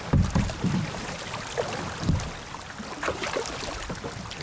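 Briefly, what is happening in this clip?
Kayak paddles dipping and splashing while the TuckTec folding kayaks' plastic hulls swish through calm river water, with irregular gusts of wind on the microphone.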